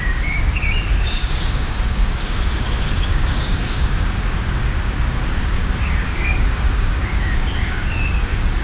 project: klang raum garten/ sound in public spaces - in & outdoor nearfield recordings
stadtgarten, vorderer hauptweg, 22 April 2008